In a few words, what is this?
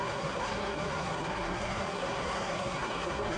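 machine hum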